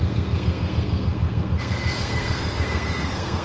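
Low, pulsing drone of the passing cargo ship Peak Belfast's diesel engine, throbbing a few times a second. About halfway through a higher hiss comes in abruptly, with a faint thin steady tone that stops about a second and a half later.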